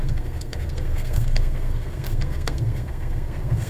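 A stylus writing by hand on a pen tablet, with light scratches and faint irregular taps as the strokes of the words go down.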